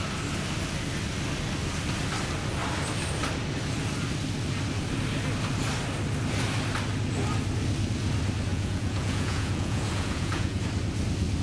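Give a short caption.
Loaded coal hopper cars of a long freight train rolling past: a steady rumble of steel wheels on rail with scattered clicks, mixed with the hiss of water spraying onto the car tops.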